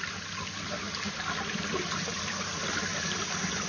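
Shallow creek water rippling and splashing over rocks in a riffle, a steady rush that cuts off suddenly near the end.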